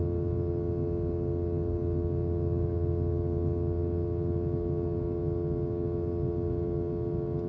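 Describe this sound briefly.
Steady in-flight cabin drone of a Boeing 717's rear-mounted Rolls-Royce BR715 turbofans, with a couple of clear humming tones over a deep rumble, unchanging throughout.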